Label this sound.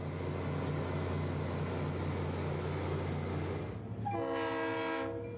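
train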